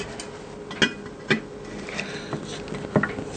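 Scattered light metallic clinks and knocks of hands handling metal parts at a lathe chuck, with a louder cluster of knocks near the end as the model boiler is test-fitted over the freshly turned aluminium riser block. A faint steady hum runs underneath.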